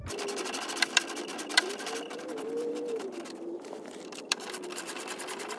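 Cordless drill turning a 3/8-inch socket to back out cover screws, its motor whine rising and falling in pitch as the trigger is worked, with a few sharp metallic clicks.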